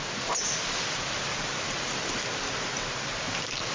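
A golf club strikes the ball on a tee shot: one sharp click about half a second in, followed by a steady outdoor background hiss.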